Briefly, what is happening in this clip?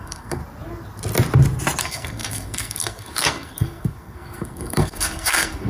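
Hands handling the black plastic fender and fuel tank parts of a riding lawn tractor: scattered clicks, taps and knocks.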